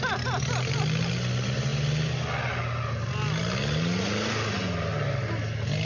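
Off-road 4x4 engine running under load as the truck crawls over rough, muddy woodland ground, revving up in the middle and dropping back about five seconds in. Brief laughter at the start.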